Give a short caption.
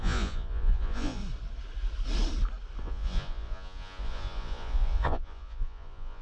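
Stand-up paddle strokes.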